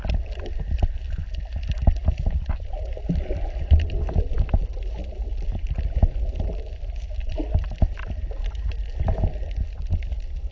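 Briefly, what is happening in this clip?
Underwater sound picked up by a camera in its waterproof housing: a steady, muffled low rumble of moving water with frequent crackling clicks throughout.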